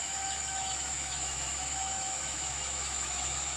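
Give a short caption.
Motor grader's diesel engine running steadily at a distance as it works the dirt road, a low drone.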